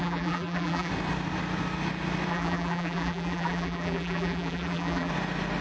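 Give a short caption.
Drilling rig machinery running with a loud, steady engine drone.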